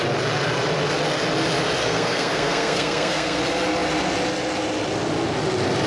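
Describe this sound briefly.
Several UMP dirt-track modified race cars with V8 engines running laps at racing speed. It is a continuous loud engine drone whose pitch rises and falls as the cars go through the corners and past the straight.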